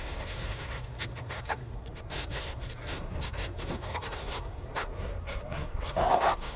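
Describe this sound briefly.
Water spraying from a pistol-grip garden hose nozzle onto a dirt bike and the ground: a steady hiss, broken by several brief pauses.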